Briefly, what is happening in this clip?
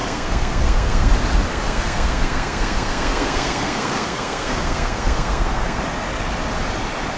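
Ocean surf: a steady wash of breaking waves, with wind rumbling on the microphone.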